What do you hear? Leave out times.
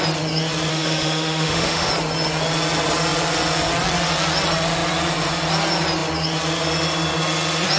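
Multirotor drone motors and propellers buzzing in flight with a steady whine.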